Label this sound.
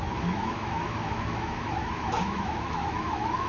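siren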